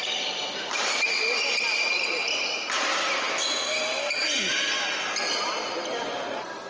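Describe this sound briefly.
Badminton doubles rally: sharp racket hits on the shuttlecock among short, high squeaks of shoes on the court floor, with voices in the hall.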